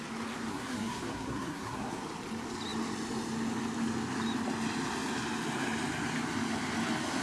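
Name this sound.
motorboat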